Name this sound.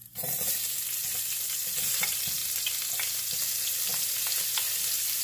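frying onions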